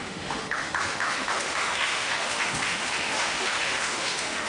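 Audience applauding, the clapping starting about half a second in and holding steady.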